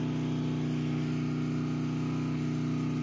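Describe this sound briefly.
Small gas engine of a DeWalt 3400 psi pressure washer running steadily at speed.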